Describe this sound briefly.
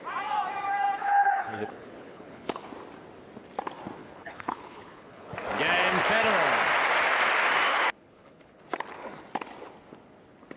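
Tennis ball struck back and forth with rackets, a string of sharp pops, between three bursts of crowd applause that each stop abruptly.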